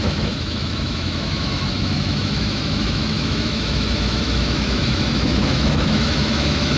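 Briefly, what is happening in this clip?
Engine hum and tyre noise of a vehicle driving across a steel truss bridge, heard from on board, slowly getting louder. A few sharp knocks cut through it.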